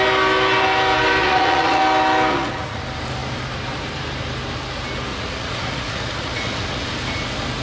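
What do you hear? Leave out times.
Air horn of the CSX freight locomotives approaching a grade crossing.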